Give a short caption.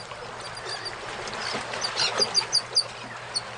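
Outdoor ambience of birds calling: many short, high chirps over a steady hiss.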